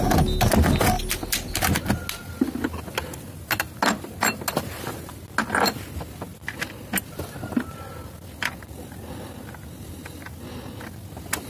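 Clattering hard-plastic clicks and knocks as a car battery's plastic cover and the battery in its tray are handled. The knocks come thick in the first few seconds, then thin out to scattered clicks.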